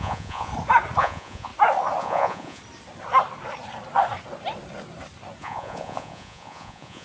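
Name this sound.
dog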